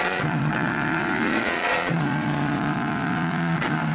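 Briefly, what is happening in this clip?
Cagiva Raptor 1000's V-twin engine revving on a dynamometer: several short throttle blips.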